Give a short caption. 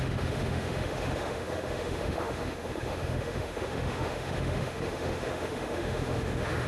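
Safari vehicle driving along a dirt track: a steady low engine and road rumble, with wind buffeting the microphone.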